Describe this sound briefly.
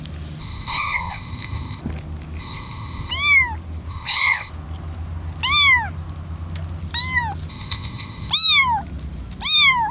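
A kitten meowing again and again.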